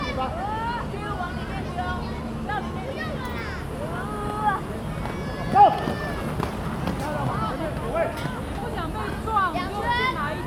大安森林公園, 大安區, Taipei City - Skates field
Skates field, Many children are learning skates
Zoom H2n MS+XY
Taipei City, Taiwan, 25 July